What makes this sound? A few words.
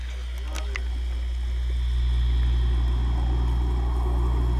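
pouring water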